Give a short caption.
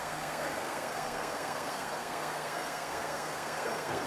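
Vacuum cleaner running steadily: a constant hiss of motor and rushing air over a low steady hum.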